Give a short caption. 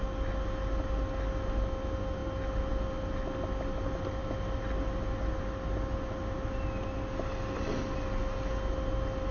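Steady background noise: a low hum and an even hiss, with a faint steady mid-pitched tone running under it.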